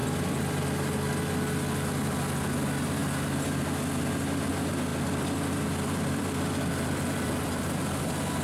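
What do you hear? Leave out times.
Rice combine harvester running steadily under load, its engine and threshing machinery working as it crawls through a muddy paddy cutting lodged, typhoon-flattened rice.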